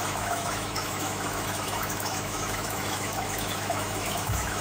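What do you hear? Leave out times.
Aquarium water trickling steadily where the filter return pours into the tank, over a low steady hum.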